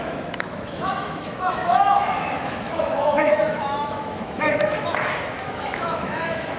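Several people shouting and calling out in raised, drawn-out voices, with no clear words. A single sharp knock comes about half a second in.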